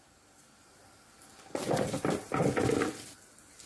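Raw potato chunks tipped from a bowl into a non-stick pan of beef, landing in a quick run of knocks and thuds for about a second and a half, starting about one and a half seconds in.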